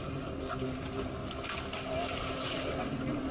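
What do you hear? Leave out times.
Sea water washing against a fishing boat's hull, with a scatter of sharp splashes and knocks as a hooked mahi-mahi is brought thrashing alongside.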